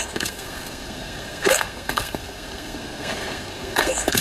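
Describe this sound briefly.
Three sharp axe chops into wood.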